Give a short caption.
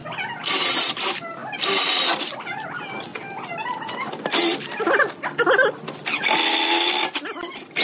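Red cordless drill driving screws into plywood cabinet panels in a series of short trigger bursts.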